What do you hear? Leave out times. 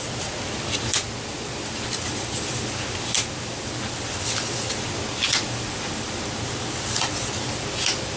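Vintage Rack-O paper playing cards handled one at a time on a wooden tabletop.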